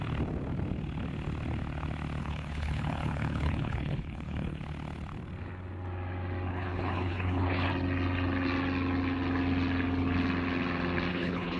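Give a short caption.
Light single-engine propeller airplane flying low overhead: a steady piston engine and propeller drone.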